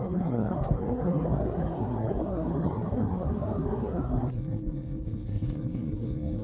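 Loud, steady rumble of wind buffeting the microphone. A little past halfway it turns abruptly duller, as the higher part of the sound cuts off.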